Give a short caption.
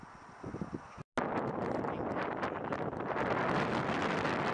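Wind buffeting the camera's microphone: a loud, steady rush that starts and stops abruptly at two edits.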